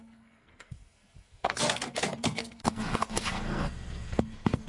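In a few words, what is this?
car tyre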